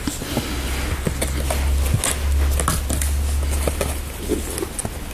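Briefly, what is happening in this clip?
Kittens' paws scampering and scratching on a corrugated cardboard scratcher, a scatter of irregular light taps and scrapes.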